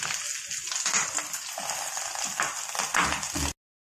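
Oil sizzling steadily under a banana-leaf-wrapped pearl spot fish frying in a shallow pan, with a few sharp crackles and spits. The sound cuts off abruptly near the end.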